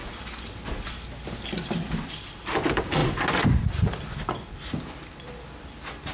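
Interior door being moved as someone passes through the doorway: a few soft knocks and clicks, the loudest cluster with dull thuds about two and a half to three and a half seconds in, with lighter handling clicks around them.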